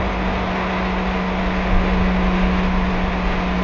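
Steady background hiss with a low, steady hum underneath: the noise floor of a voice-over recording in a pause between spoken lines.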